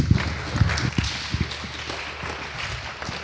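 Audience applause, a steady patter of clapping that slowly dies away.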